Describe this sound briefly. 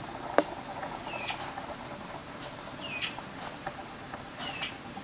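Eurasian magpie fledgling begging for food.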